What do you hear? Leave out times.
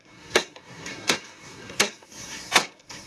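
Sledgehammer striking a chisel held against the tipper truck's steel body.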